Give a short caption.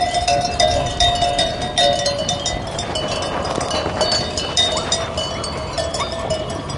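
Many small bells worn by a crowded flock of sheep and goats clanking and tinkling continuously as the animals jostle in the pen.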